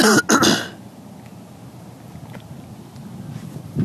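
A person close to the microphone coughs twice in quick succession, within the first second.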